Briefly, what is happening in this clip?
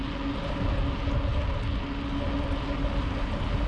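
Wind buffeting an action camera's microphone, mixed with bicycle tyre noise on asphalt, as the bike rides along a street: a loud, steady, even rush without breaks.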